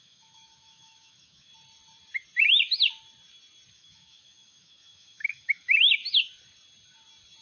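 A caged bulbul (Vietnamese chào mào núi) sings two short phrases about three seconds apart. Each phrase is a quick run of notes, each note sweeping upward in pitch.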